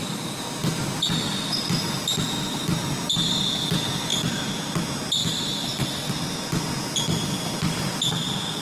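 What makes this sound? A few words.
basketball dribbling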